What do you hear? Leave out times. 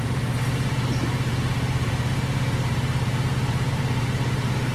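A steady low hum, even and unchanging.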